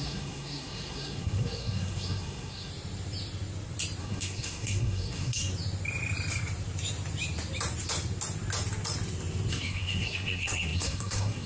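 White-rumped shama calling in its cage: a scattered series of sharp clicks, a short whistled note about five and a half seconds in, and a quick run of rapid notes near ten seconds, all fairly quiet.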